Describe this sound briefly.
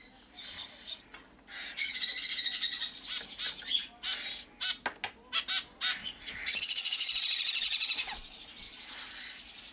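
Baby sun conures and cockatiels food-begging while being hand-fed formula.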